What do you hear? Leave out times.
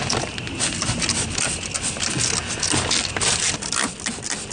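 Hand trigger spray bottle squirting degreaser onto tractor axle and hub parts in rapid, repeated short spritzes.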